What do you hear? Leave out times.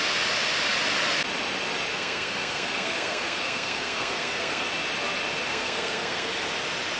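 Steady, loud rushing noise of running machinery with a faint high whine, like blowers or pumps running in an exhibition hall.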